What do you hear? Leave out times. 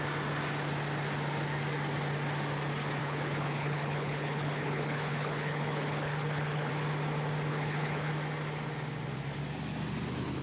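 1956 Ford F-100 pickup's engine heard from inside the cab.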